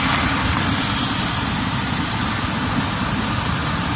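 Steady low rumbling noise on the camera microphone, with an even hiss over it and no distinct events.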